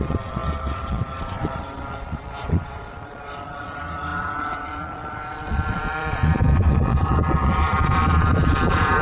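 Radio-controlled Yak-52 model's DLE-20RA 20cc two-stroke single-cylinder gas engine and propeller in flight, a steady buzzing drone. About five and a half to six and a half seconds in it rises in pitch and grows much louder as the plane comes closer, with a low rumble underneath.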